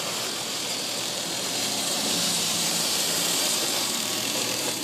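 Lima Class 55 OO-gauge model locomotive running on track under DCC, its pancake motor and gears giving a steady whirr. The whirr grows a little louder about two seconds in.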